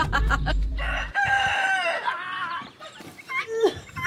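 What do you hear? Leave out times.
Chickens in a run: a quick series of clucks.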